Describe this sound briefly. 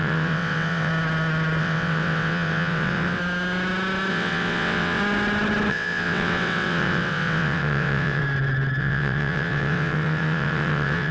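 Close-up onboard sound of a TAG go-kart's 125cc two-stroke engine at high revs. Its pitch climbs slowly on the straights and drops sharply several times as the kart slows for corners.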